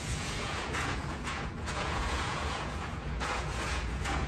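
Kitchen handling noises: several sharp clicks and knocks of bowls, utensils and drawers being moved, over a hiss that eases off about three seconds in.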